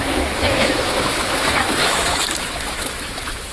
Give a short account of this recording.
Ocean waves crashing sound, Sony PCM D50